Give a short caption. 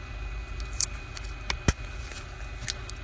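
Irregular sharp clicks and taps of plastic pry tools working against an opened OnePlus 3T's frame and battery.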